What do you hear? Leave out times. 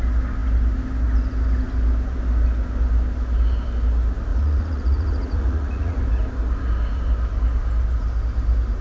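A steady low rumble with a faint even hum, and small birds chirping faintly now and then above it.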